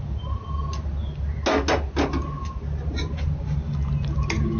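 Metal spatula clinking and tapping against a stainless steel bowl while dal is served into it: a few sharp clinks, the loudest about one and a half seconds in and two more close together near the end, with small ticks between.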